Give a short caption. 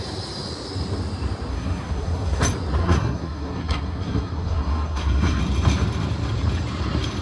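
Blackpool Bombardier Flexity 2 tram passing close by on street-running track, its wheels clicking over the rails.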